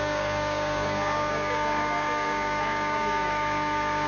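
Double-chamber MS pulverizer running at very high speed: a steady machine whine made of several held tones that keep an even pitch and level throughout.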